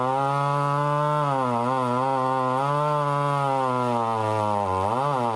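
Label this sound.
chainsaw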